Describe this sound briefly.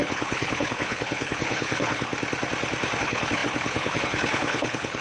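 The engine of a mobile circular sawmill running steadily with an even, rapid pulse.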